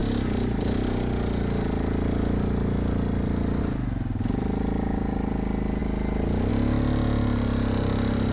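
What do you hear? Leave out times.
ATV engine running as the quad is ridden, its pitch rising and falling with the throttle.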